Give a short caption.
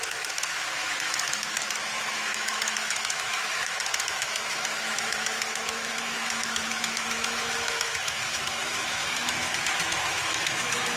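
Model trains rolling on layout track: a fast stream of clicks from the wheels going over rail joints, with a low motor hum that shifts in pitch now and then.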